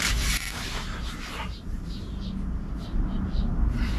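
A pencil scratching a mark onto a film-faced plywood board in the first second or so. After that a low background with a few short, faint high chirps.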